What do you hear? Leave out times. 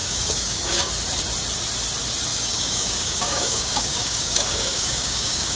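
Meat cutlets sizzling on a gas grill, a steady high hiss, with a few light clicks of metal tongs as the pieces are turned.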